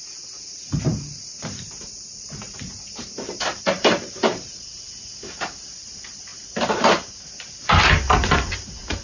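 Irregular knocks, scrapes and bumps against a wooden panelled door, in small clusters, with the loudest, heaviest thud about seven and a half seconds in.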